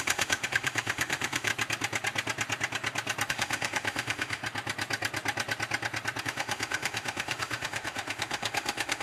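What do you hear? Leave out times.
Antique tractor engine running steadily under load as it pulls a plow, with a rapid, even exhaust beat. It grows slightly fainter as the tractor moves away.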